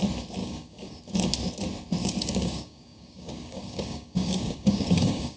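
Fingertips rubbing and picking dried silicone off pumice rocks: faint, irregular scratching in several short spells with brief pauses between them.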